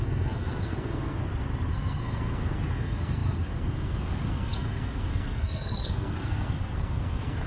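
Steady outdoor street noise dominated by road traffic: a continuous low rumble, with a few brief faint high chirps.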